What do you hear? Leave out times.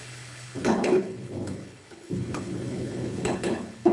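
A metal spatula stirs and scrapes rice around a metal kadhai, with a steady sizzle of frying underneath.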